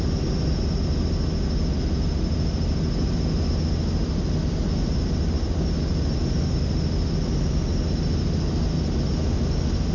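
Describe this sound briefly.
Helicopter in flight heard from inside the cabin: a loud, steady drone of rotor and engine with a thin high whine held above it.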